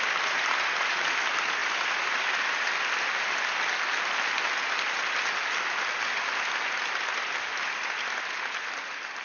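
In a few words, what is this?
audience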